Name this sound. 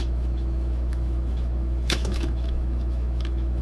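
DVD drive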